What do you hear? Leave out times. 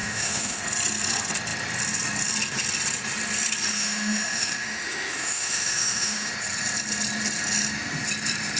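A hand-held turning tool cutting a spinning wooden chair-leg blank on a wood lathe: a scraping rush of shavings peeling off in long passes with short breaks.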